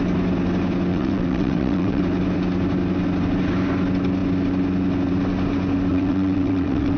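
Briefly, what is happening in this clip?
Car engine and tyre noise heard from inside the cabin while cruising at steady speed, a constant low hum.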